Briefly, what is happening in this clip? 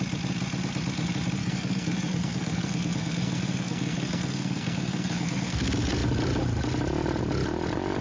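Small single-cylinder engine of a custom Honda Monkey, a 124.8 cc Daytona engine, running steadily.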